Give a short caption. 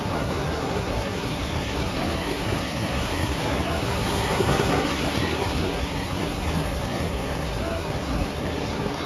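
Surf washing up on a sandy beach: a steady rush of waves with wind on the microphone.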